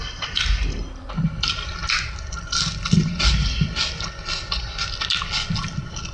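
A person chewing chicken curry and rice with the mouth closed: a steady run of wet smacks and clicks, with a few sharper clicks.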